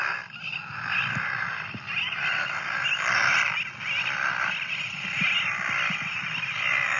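Recorded Audubon's shearwater colony calls played back as a seabird social-attraction broadcast, used to lure the birds to nest. The calls overlap and keep coming, rising and falling about once a second.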